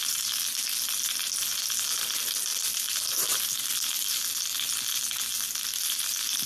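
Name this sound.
frying pan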